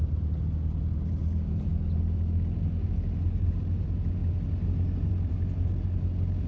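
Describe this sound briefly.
Car engine and road noise heard from inside a moving car's cabin.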